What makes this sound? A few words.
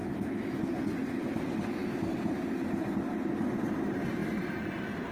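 freight train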